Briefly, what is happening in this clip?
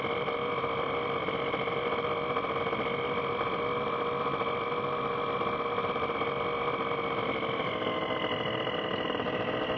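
Engine of the TrueLite ultralight aircraft running steadily.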